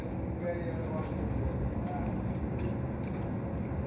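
Steady low background rumble, with a few faint clicks and rustles as food is handled at the table.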